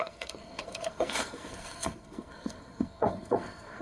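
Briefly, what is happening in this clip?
Scattered metal clinks and sharp knocks of hand tools working on rusted cab-jack cylinder pins.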